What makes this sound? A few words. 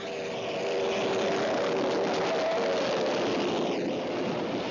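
engine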